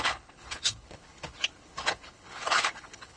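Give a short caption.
Small plastic and glass items, a toothbrush case and a glass cup among them, being handled and packed away at a campervan's small sink: a string of sharp clicks, taps and light clatter.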